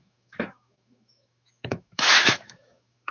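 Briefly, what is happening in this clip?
Handling noise from someone moving right against a laptop's microphone: a string of short knocks, scrapes and rustles.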